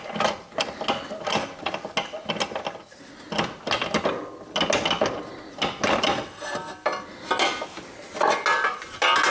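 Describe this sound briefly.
Hand socket ratchet being worked on the steering column fittings. It starts with irregular metallic clanks and rattles as parts are handled.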